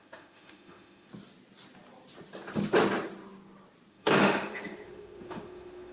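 A kitchen appliance door is handled: a clatter about two and a half seconds in, then a sharp thud of the door shutting about four seconds in. An appliance hum runs steadily after the shut.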